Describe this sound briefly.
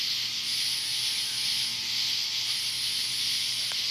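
Steady outdoor night ambience: an even high hiss.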